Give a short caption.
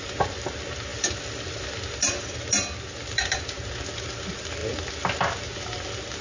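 A metal spoon clinking against a glass jar and a stainless steel frying pan as hot pepper paste is scooped out and dropped onto sliced eggplant. There are several sharp clinks.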